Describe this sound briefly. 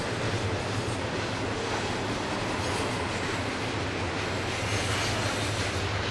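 Norfolk Southern double-stack intermodal train's well cars passing at speed: a steady, loud roar of steel wheels on rail.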